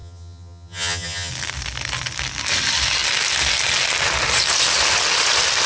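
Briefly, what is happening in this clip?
Tofu cubes frying in hot oil in a shallow pan.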